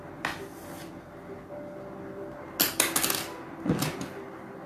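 Sewing thread drawn through cotton cloth and the fabric handled during hand-sewing. There are a few short rustling swishes: one about half a second in, a quick cluster around three seconds in, and one more near four seconds. A faint steady hum sits underneath.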